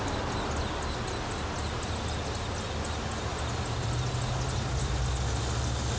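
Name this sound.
traffic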